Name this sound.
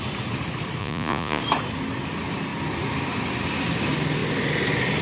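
backhoe engine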